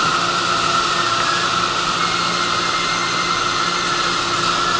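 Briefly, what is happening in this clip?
Steady interior noise of a JR 211-series electric commuter car.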